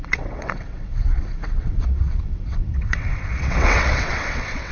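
Torch lighter clicking, then a hiss just after three seconds in as the fuse of a Viper 1 firecracker is lit. The hiss swells and then fades.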